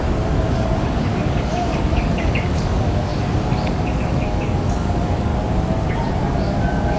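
Yellow-vented bulbuls giving short, scattered chirps, with a few louder calls near the end, over a steady low background noise.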